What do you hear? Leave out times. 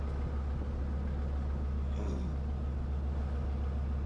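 Engine of a boat cruising on a river, a steady deep drone.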